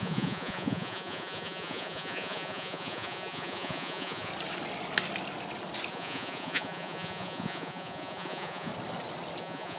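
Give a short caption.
Steady rushing of water, with a few faint low knocks and a couple of sharp clicks.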